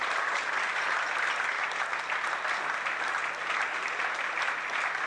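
Audience in a hall applauding, many hands clapping steadily.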